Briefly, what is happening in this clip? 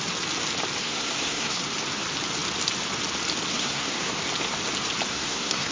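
Steady rain falling: an even hiss with many small, scattered ticks of drops.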